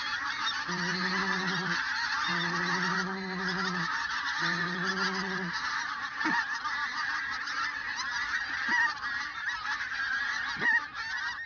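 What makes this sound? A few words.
goose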